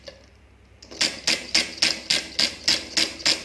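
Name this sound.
solenoid engine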